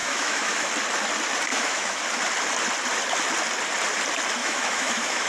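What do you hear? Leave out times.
Small woodland stream rippling and gurgling over stones and leaf debris, a steady rush of running water.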